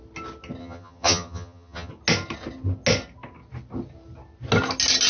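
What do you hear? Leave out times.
A sparkling-wine bottle being opened with a metal tool at its neck: a few sharp clinks and clicks.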